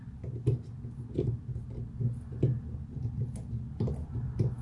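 Irregular small metal clicks and scrapes, a few a second, as a multi-tool tip pries up the edge of the aluminum seal cover on a helium hard drive, over a low steady hum.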